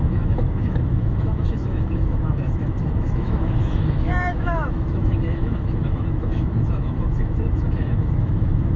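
Steady road and tyre rumble of a car cruising at motorway speed, about 100 km/h, heard inside the cabin, with a short falling, voice-like tone about four seconds in.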